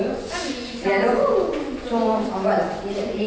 Brussels, Rue Haute, Art & Marges Museum